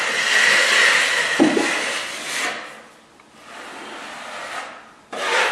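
Steel drywall taping knife scraping joint compound along paper tape in an inside corner: one long stroke of about three seconds with a faint squeal from the blade and a knock about a second in, then lighter strokes and a short scrape near the end.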